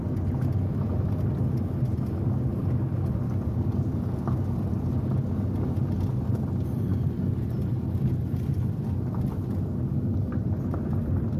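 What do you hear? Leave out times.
Car driving on a gravel road, heard from inside the cabin: a steady low rumble of tyres on gravel and the engine.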